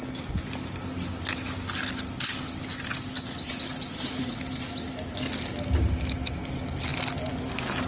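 A bird calling: a quick run of about a dozen short high chirps, each falling in pitch, about four a second. A low rumble comes in after it.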